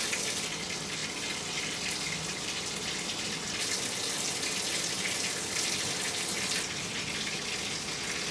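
Bathtub tap running cold water into the tub: a steady splashing hiss in a tiled, echoey bathroom. Its brightness shifts every few seconds as the playback switches between a condenser and a dynamic microphone.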